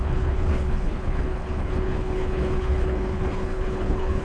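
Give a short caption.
Yurikamome rubber-tyred automated guideway train running at speed, heard inside the front of the car.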